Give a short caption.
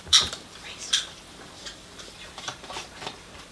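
Close-up eating sounds of fried chicken and chips: small crunches, clicks and crackles of chewing and of food being picked off paper.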